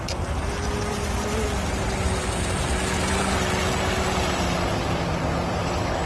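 Converted RC speedboat's 3270 kV brushless electric motor running at speed across the water, a faint steady whine under a wash of wind and water noise.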